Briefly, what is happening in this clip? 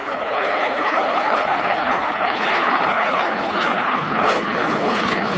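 Avro Vulcan delta-wing bomber's four Rolls-Royce Olympus turbojets making a loud, steady jet noise as the aircraft flies a banking display pass overhead.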